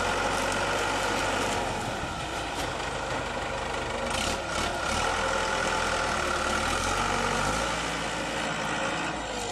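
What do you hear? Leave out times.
Engine of an off-road, four-wheel-drive bucket truck running steadily, with a couple of sharp clicks.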